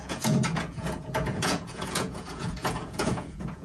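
Irregular clicks, taps and light scrapes of hands working a plastic zip tie and wiring harness inside the hollow sheet-steel cavity of a Ford Bronco tailgate, with one louder knock about half a second in.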